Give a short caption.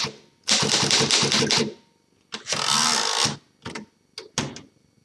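A fully refurbished 1931 Royal Model P manual portable typewriter being typed on.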